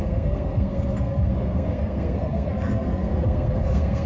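A car's engine idling, a steady low rumble heard inside the cabin.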